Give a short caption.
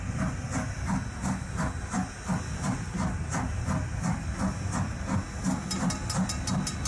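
A steam locomotive working hard toward the listener, its exhaust beating out a rhythm that quickens and grows louder as it nears.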